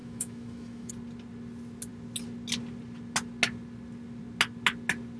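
Light, scattered clicks and ticks of baseball trading cards being flipped through and handled, about ten in all, over a faint steady low hum.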